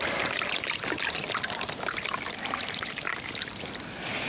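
Wash-free rice being poured into water in a camp cooking pot: a dense run of small clicks and patters that thins out about three and a half seconds in.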